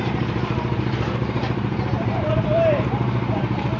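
A truck engine idling steadily, with people talking in the background.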